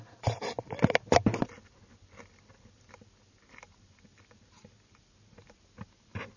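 A quick cluster of sharp clicks and knocks from about half a second to one and a half seconds in, then scattered fainter ticks and another single knock near the end.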